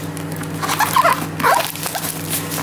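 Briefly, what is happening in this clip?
Clear plastic packing tape being peeled and torn off a cardboard box, crackling and crinkling in irregular bursts, with the cardboard flaps rubbing and scraping as the box is handled. A steady low hum runs underneath.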